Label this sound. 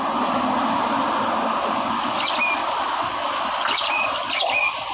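bird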